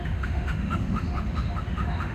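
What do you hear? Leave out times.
Treeshrew calling.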